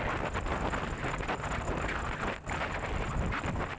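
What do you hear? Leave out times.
Typhoon wind and rain: a loud, steady rush of storm noise, with wind buffeting the microphone.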